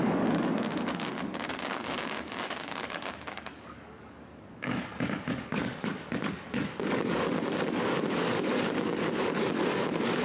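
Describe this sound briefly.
Professional fireworks display.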